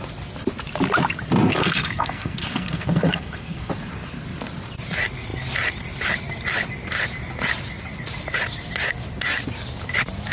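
A hand vegetable peeler scraping the skin off a raw sweet potato in short, quick strokes, about two a second, through the second half. A louder rustling clatter comes about one and a half seconds in.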